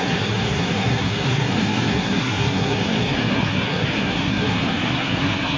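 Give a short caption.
Large river waterfall's steady roar of falling water, an even rushing noise with no change throughout.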